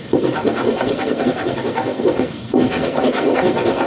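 A coin scraping the silver coating off a FDJ Millionnaire scratch-off lottery ticket in quick, repeated strokes. It pauses briefly twice, and each pause ends in a sharper scrape.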